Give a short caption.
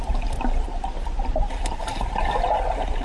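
Underwater sound from a camera in a waterproof housing during a dive.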